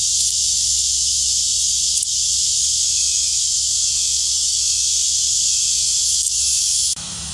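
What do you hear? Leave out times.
A steady, high-pitched outdoor insect chorus, with a few faint clicks.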